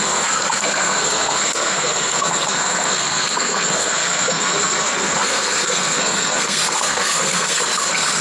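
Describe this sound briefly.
Night insects trilling steadily at a high pitch over the even wash of a flowing stream.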